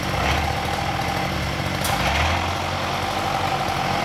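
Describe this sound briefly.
John Deere 6010 tractor's diesel engine running steadily in a steady high whine. Its low note shifts briefly a few times as the load changes.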